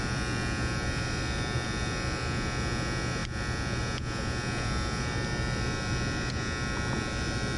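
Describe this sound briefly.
Steady electrical buzz from the contactor on an air handler's electric heat kit, humming continuously at an even level.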